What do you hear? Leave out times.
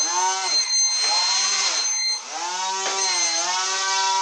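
Tiny 7×20 mm brushed quadcopter motor spinning a small two-blade propeller in a radio-controlled model boat.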